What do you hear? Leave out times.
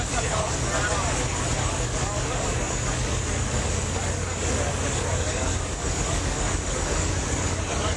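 Steady low drone of a passenger ferry's engines heard on deck, with passengers' voices chattering over it.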